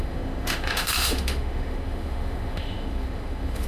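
Steel hand tools clinking and clattering against each other and the wooden floor about a second in, as a sickle is set down and a pair of hedge shears picked up, with a faint metallic ring and a small click near the end.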